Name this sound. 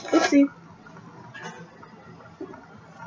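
voice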